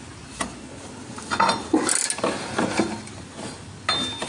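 Metal hand tools clinking and knocking against the engine parts under the car, with a brief sharp scrape about two seconds in, while working on the 5 mm screws that hold the diverter valve to the turbo.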